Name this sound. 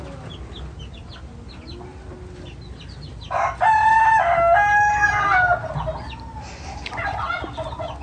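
rooster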